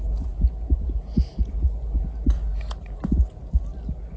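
Low rumble on the microphone, with irregular dull thumps several times a second and a few faint crackles.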